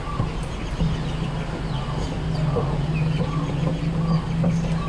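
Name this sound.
chicken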